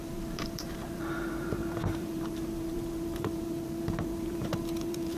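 Scattered light clicks and taps of a steel drill bit pressing small plastic chips into a screw hole in a plastic dinghy hull. One sharper click comes about one and a half seconds in, over a steady hum.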